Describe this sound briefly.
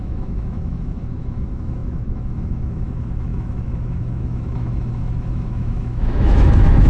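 Low, steady hum and rumble of a large car ferry's machinery heard from inside the ship.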